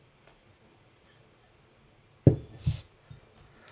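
Kitchenware knocking on a wooden board: quiet at first, then about two and a half seconds in a sharp knock, followed by a smaller one about half a second later.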